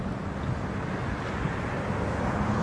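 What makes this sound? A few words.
motorboat engine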